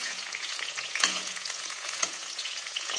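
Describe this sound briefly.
Soya chunks deep-frying in hot sunflower oil in a kadai, a steady sizzle broken by sharp clinks and scrapes as a metal spoon turns them against the pan.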